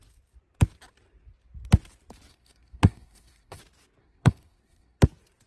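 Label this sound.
knocks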